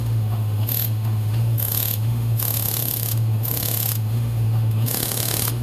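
Pneumatic air hammer worked into stiff, freshly placed concrete, running in short rattling bursts with a hiss, roughly once a second. Under it a steady low engine drone runs throughout.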